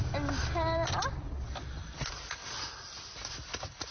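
Low engine rumble inside a pickup's cab as the truck comes to a stop in neutral. The rumble fades about halfway through, with brief voice sounds early on and a few sharp clicks later.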